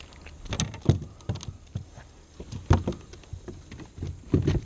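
A small pickerel flopping and thrashing on a kayak's deck after being swung aboard, with the rod and gear being handled around it: a string of irregular knocks and thumps, the loudest about a second in, near three seconds and near the end.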